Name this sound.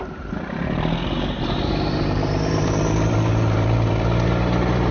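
boat engine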